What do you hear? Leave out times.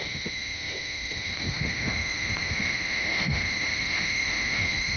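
A continuous high insect trill, one unbroken tone that gets gradually louder, with a few soft knocks underneath.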